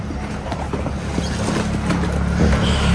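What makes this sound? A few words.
shoes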